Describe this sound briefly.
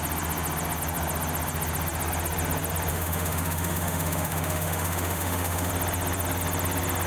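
Sicare SVH-4 helicopter trainer's rotor turning steadily, a low hum with a rapid, even blade chop.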